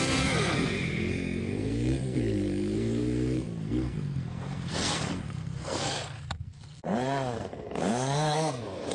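Gas dirt bike engine revving up and down repeatedly as the bike is ridden hard on loose dirt, with several quick rev rises and drops in the second half.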